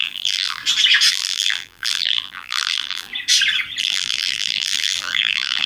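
A cage of budgerigars chattering and squawking in a continuous busy twitter, with a brief lull about two seconds in.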